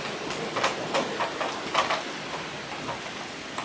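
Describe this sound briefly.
Torrential thunderstorm rain: a steady rushing downpour full of sharp drop hits, with deeper rushing swells rising and falling.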